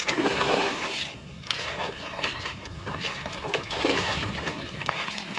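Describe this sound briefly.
A hooked black drum splashing at the water's surface as it is reeled toward the bank, in several separate bursts of splashing.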